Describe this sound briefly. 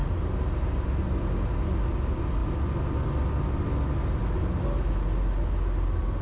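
A light aircraft's engine and propeller drone steadily in the cabin.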